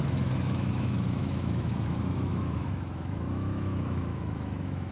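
Motorcycle engine running while riding, its pitch rising and falling about three to four seconds in.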